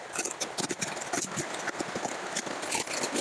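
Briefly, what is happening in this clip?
Cardboard, packing tape and plastic wrap being cut with a knife and ripped off a new motorcycle tire: a dense, irregular run of crackling, ripping and rustling.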